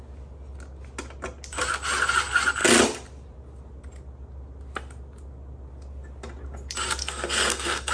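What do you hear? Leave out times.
Handling noises from work on the UPS and its new batteries: two stretches of scraping or rustling, each ending in a sharp click, with a few lighter clicks between.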